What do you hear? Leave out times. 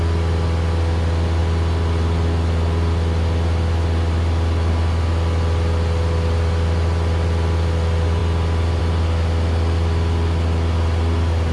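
Cessna 172SP's four-cylinder Lycoming IO-360 engine and propeller running steadily at climb power, a constant low drone heard inside the cockpit.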